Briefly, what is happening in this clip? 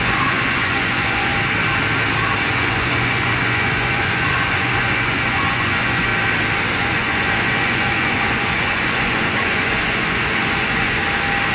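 Steady industrial machinery running: a constant rushing noise with a few steady whining tones and a low hum.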